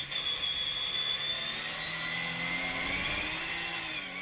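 Racing car engines running at high revs, several high tones gliding up and down as the cars accelerate and lift off. The sound begins to fade near the end.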